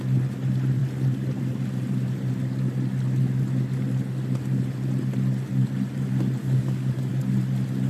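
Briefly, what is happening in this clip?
Outboard motor driving an inflatable boat at a steady speed: a constant low hum.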